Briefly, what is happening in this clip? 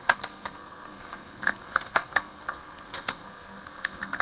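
Typing on a computer keyboard: short runs of keystrokes with pauses between them.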